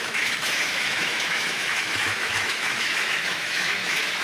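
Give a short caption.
Audience applauding, a dense, steady clapping.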